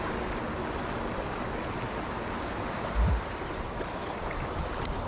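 Shallow sea waves washing and swirling over rocks at the water's edge, as a steady rushing wash, with a short dull low thump about two and a half seconds in.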